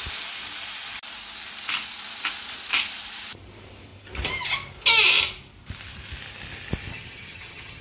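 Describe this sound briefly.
Portobello mushrooms frying in butter in a cast-iron skillet.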